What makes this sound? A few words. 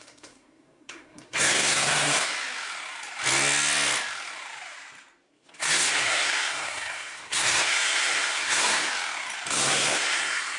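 drill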